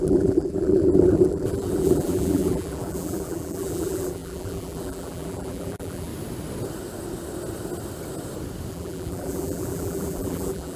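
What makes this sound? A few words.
wind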